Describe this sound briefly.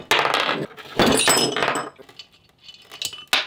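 Metal clanking, clinking and scraping as a steel pipe and brake rotor are handled and worked together by hand, with loose washers and bolts clinking on the bench. The clatter comes in spells.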